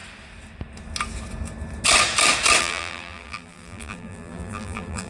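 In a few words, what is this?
wrench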